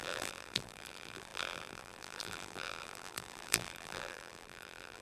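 Snow chain being fitted by hand onto a van's tyre: scattered light metal clicks and knocks, the sharpest about three and a half seconds in.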